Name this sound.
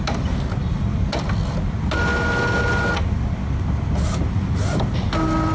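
printer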